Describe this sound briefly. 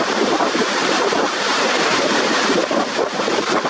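Niagara Falls: a loud, steady rush of water plunging over the brink and crashing into the river below.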